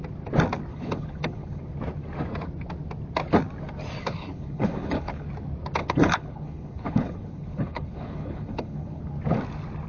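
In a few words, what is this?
rowing boat oars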